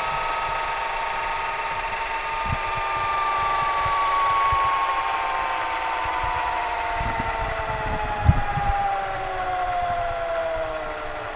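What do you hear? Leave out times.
Panasonic NV-HD635 VHS video recorder rewinding a tape.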